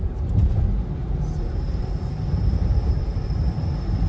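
Steady low road rumble of a moving car, heard from inside the cabin.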